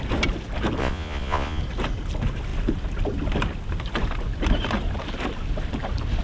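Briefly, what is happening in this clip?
Wind rumbling on the microphone over the sound of water around a fishing boat, with scattered light clicks and knocks.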